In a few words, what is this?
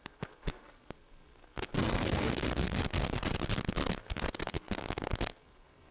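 radio static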